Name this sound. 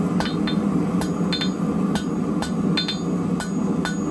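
hammer on anvil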